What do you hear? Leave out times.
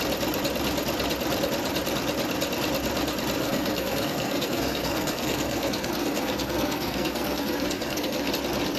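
Singer Mon Ami Nu computerized sewing machine running steadily at speed, its needle stitching a decorative scalloped embroidery pattern into cloth.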